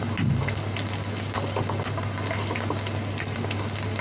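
Garlic, cashews and whole spices frying in hot oil in a steel kadai: a soft sizzle broken by scattered sharp pops and crackles, over a low steady hum.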